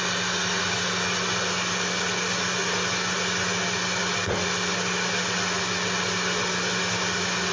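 Steady radio static hiss with a low mains hum from a homemade crystal radio set tuned to the CB band, heard through a guitar amp, while the tuning capacitor is turned. There is a single short click a little past the middle.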